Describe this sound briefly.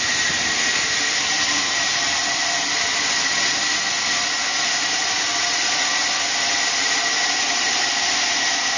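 Sawmill machinery running loudly and steadily, with a high-pitched whine over the noise.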